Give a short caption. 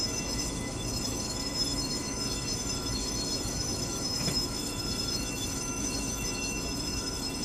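Steady high-pitched jet turbine whine over a low rumble from a parked Boeing 757-300, holding an even pitch with no spool-up or wind-down.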